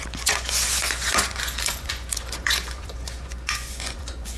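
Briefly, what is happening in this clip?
Carbon-fibre tripod legs being opened and extended: scattered sharp clicks and knocks from the twist-lock leg collars and sections being handled.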